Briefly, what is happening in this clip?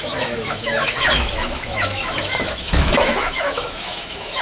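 Chickens clucking quietly, in short scattered calls.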